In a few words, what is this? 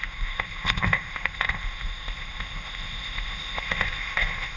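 wind noise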